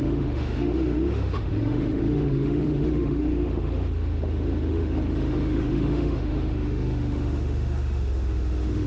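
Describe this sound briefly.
Off-road motorcycle engine running steadily as it climbs a loose, rocky track, its pitch rising and falling with the throttle, with tyres crunching over loose stone.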